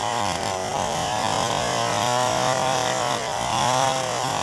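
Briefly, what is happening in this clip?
Gasoline mini chainsaw, a Stihl replica with a 20-inch bar, running under load as it rips lengthwise along a log to cut a plank. The engine note wavers up and down as the chain bites.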